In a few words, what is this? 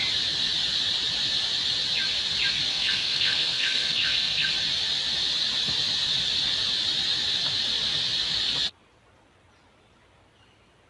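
insects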